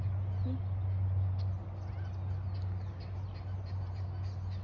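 A steady low hum with faint, scattered bird chirps over it.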